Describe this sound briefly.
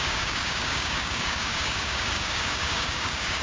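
Steady rain falling, a loud even hiss that does not let up.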